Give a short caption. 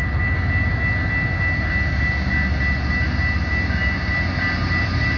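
Diesel freight locomotives of a Canadian National train approaching, their low engine rumble growing steadily louder, with a grade-crossing bell ringing steadily.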